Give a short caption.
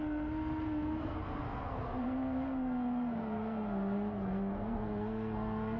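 Drift car's engine heard from inside the cabin, revving up and down repeatedly through a drift run.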